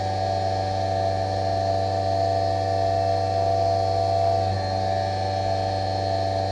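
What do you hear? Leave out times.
Spindle of a 2 HP Tormach 1100MX CNC mill running at speed with a steady hum and high whine as an HPX drill cuts holes in steel.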